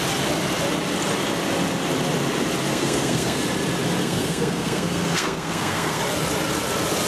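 Heavy trucks' diesel engines running as the trucks drive slowly past on wet tarmac, with a short sharp hiss about five and a half seconds in.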